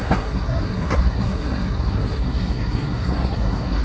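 Steady low outdoor rumble, with two faint footsteps about a second apart near the start.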